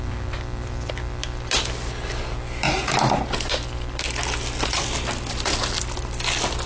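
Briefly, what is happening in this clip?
Plastic shrink-wrap being torn open and peeled off a factory-sealed clamshell VHS case, with irregular crinkling and crackling throughout.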